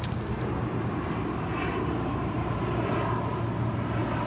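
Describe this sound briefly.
Steady low rumble of outdoor background noise, even and unbroken.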